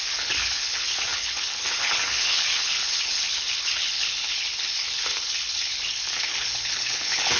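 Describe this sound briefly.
Pieces of branzino fish sizzling steadily as they shallow-fry in hot oil in a frying pan. A spatula knocks and scrapes against the pan a few times as the pieces are turned.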